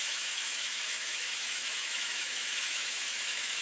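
Vegetables and sweet-and-sour sauce sizzling steadily in a hot wok over medium-high heat, an even hiss.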